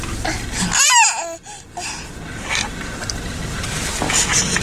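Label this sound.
baby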